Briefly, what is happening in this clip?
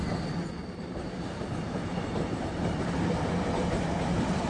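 Loaded container freight wagons running past at speed, a loud, steady rush of steel wheels on rail.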